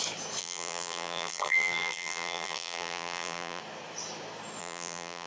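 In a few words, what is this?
dry leaves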